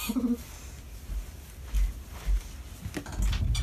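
Soft low thumps and light rustling of someone moving about and getting up on a carpeted floor, with a short vocal sound near the start.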